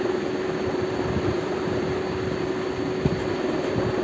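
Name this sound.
machine hum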